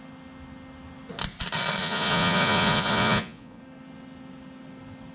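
MIG welder arc welding the steel shock tower: the arc strikes about a second in with a couple of sharp pops, crackles steadily for about two seconds, then cuts off. A steady low hum runs underneath.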